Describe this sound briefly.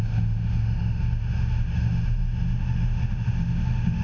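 Motorcycle engine running at a steady cruise, its pitch shifting a little with the throttle, with wind noise over it.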